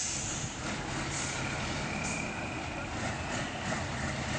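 Diesel engine of a heavy six-wheeled off-road trial truck running steadily under load, a low, even drone, with a few short high hisses in the first half.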